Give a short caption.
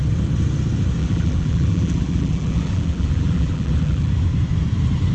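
Motorcycle and scooter engines running at low speed in a group ride, including the rider's own Honda ADV 150, with a few rises and falls in pitch as the bikes pull away and slow.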